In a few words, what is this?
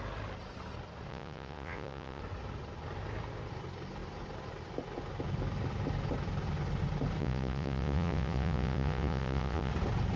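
truck engine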